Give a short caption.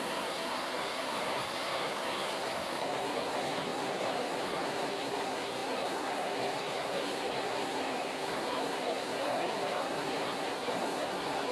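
Himalayan mountain river flowing, a steady, even rush of water.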